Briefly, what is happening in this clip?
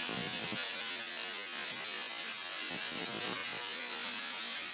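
Tesla coil firing, its sparks discharging into the air as a loud, continuous buzzing crackle.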